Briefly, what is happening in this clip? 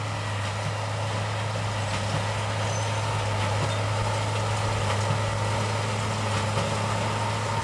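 New Holland T7060 tractor's six-cylinder diesel running steadily under load, pulling a New Holland D1210 large square baler that is baling straw.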